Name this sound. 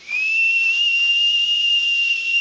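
whistle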